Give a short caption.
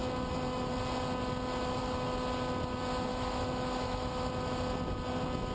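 Skysurfer radio-control plane's electric motor and propeller running steadily, heard from the GoPro mounted on the plane, with wind hiss.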